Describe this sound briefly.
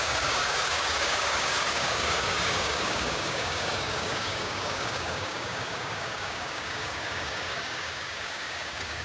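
Lionel O gauge model train running on the layout's three-rail track.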